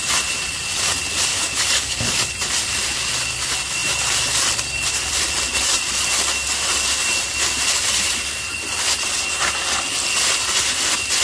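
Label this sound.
plastic gloves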